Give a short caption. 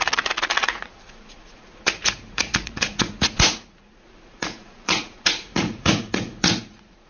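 A Kinder Joy egg being unwrapped by hand: irregular crinkling and tearing of its plastic wrapper and foil lid, with sharp clicks and snaps in between.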